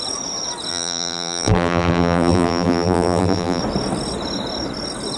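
An aerial firework shell bursting: one sharp boom about one and a half seconds in, followed by a rumbling echo that fades over about two seconds. Insects chirp steadily in a pulsing pattern throughout.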